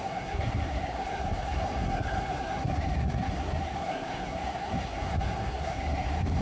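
Lapidary flat-lap polisher's motor running with a steady whine, its diamond grit pad spinning. Wind buffets the microphone with a low rumble that grows stronger near the end.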